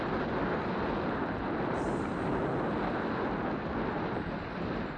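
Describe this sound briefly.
Wind buffeting a helmet-mounted action camera's microphone on a fast downhill mountain bike ride.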